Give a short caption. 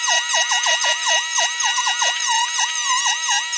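Handheld rotary tool running with a high whine while its bit grinds a small wooden pendant.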